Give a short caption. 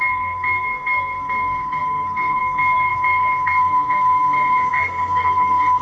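New Mexico Rail Runner Express push-pull commuter train passing on its bilevel coaches.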